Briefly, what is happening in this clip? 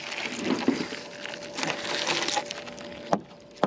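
A heavy steel object hauled up by hand on a magnet-fishing rope, to a counted "one": noisy handling and scraping of the effort.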